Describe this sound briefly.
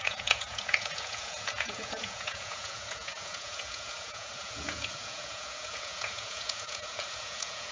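Sliced eggplant (brinjal) deep-frying in hot oil in a pot.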